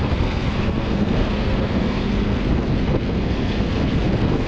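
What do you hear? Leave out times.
Motorcycle engine running at road speed under heavy wind noise on the microphone.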